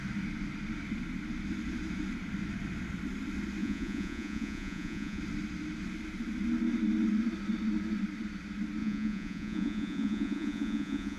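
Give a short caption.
Zip-line trolley running down the steel cable with wind rushing past, growing steadily louder as speed builds.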